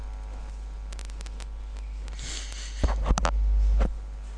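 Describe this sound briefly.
Steady low electrical hum.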